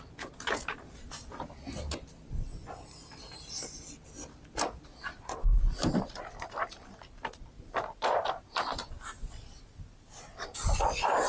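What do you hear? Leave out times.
Dark window-tint film being handled against a pickup truck's rear glass: intermittent crinkling and crackling of the plastic sheet.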